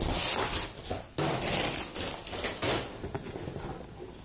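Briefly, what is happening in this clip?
Cardboard lamp box being handled, turned over and laid down by hand.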